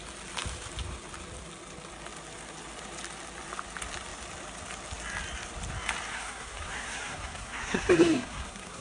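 Peugeot estate car towing a caravan slowly downhill on a wet lane: a low engine and tyre rumble mixed with wind on the microphone. About eight seconds in, one short, loud call falling in pitch.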